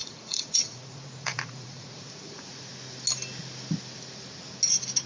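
Scattered sharp clicks and taps of small plastic and metal parts of a windshield-setting tool's mount being handled as its set screws are taken out. The loudest click comes under a second in, and a quick run of clicks comes near the end.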